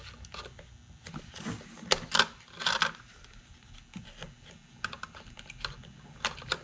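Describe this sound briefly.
Scattered light clicks and scrapes as a small pick and fingers pry a horn connector and its wires free from the plastic back of a steering wheel.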